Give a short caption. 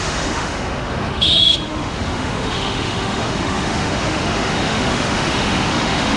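Steady rushing roar of water pouring through the gates of a river sluice, with passing traffic mixed in.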